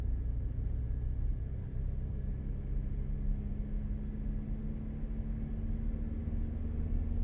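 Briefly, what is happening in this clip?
VW Golf Mk2's 1.6-litre four-cylinder diesel engine heard from inside the cabin, pulling uphill.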